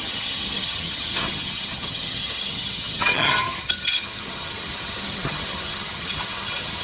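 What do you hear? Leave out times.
Handheld plasma cutter cutting a notch in steel angle.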